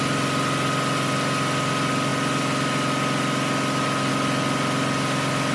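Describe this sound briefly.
Ford 7.8L diesel engine of a 1988 Ford F800 running at a low idle.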